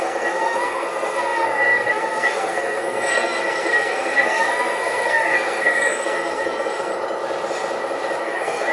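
Hydraulic pump and valves of a 1/14 RC hydraulic excavator whining steadily, the pitch rising and falling again several times as the arm and bucket move under the mix control.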